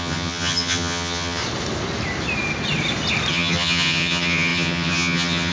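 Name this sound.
engine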